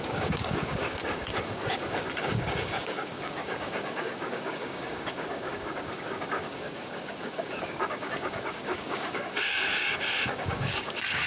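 Dogs panting close by, with scattered light clicks and rustles. About nine seconds in comes a brief high-pitched call lasting under a second, then a single sharp click, the loudest sound, near the end.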